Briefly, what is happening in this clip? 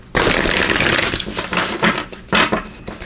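A deck of Art of Manifestation Oracle cards being shuffled by hand.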